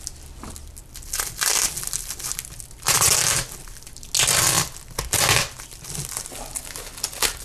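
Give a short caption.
Cellophane wrap on a cardboard comic mailer crinkling and tearing as it is slit with a utility knife and pulled apart. It comes in a few short rustling bursts.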